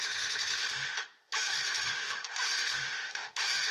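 Yamaha FZ motorcycle's electric starter cranking its single-cylinder engine in three pushes of a second or two, the engine turning over with a rhythmic churn but never catching. The bike won't start after water was drained from its fuel tank.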